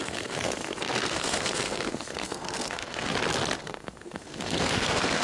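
Close crinkling rustle of a stiff plastic rain cape, with snow crunching under the hands, as a caught bream is unhooked and lifted. It goes briefly quieter about three and a half seconds in.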